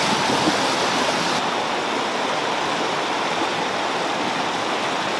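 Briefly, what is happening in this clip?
Fast-flowing stream rushing and splashing over rocks and a low weir, a steady water noise.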